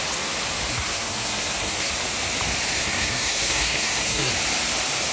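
Waterfall and the stream below it rushing, a steady hiss of falling and running water. The fall is running high with spring snowmelt.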